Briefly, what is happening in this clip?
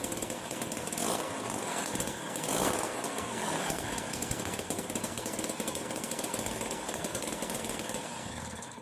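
A Jiffy ice auger's Tecumseh AV520 two-stroke engine running hard, its throttle opened and eased several times.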